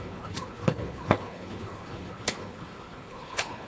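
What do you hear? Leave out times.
Sharp knocks of butchers' knives chopping meat on wooden blocks, about eight at irregular intervals, over a background of market voices.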